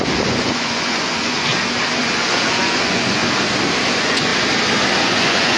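Pumped water from a lift-irrigation pump house surging out of its outlets and churning in the concrete delivery channel: a steady, loud rush, with a faint steady hum underneath.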